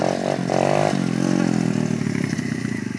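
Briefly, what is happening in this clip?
125cc pit bike's single-cylinder four-stroke engine running and revving.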